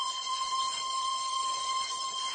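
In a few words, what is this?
steam locomotive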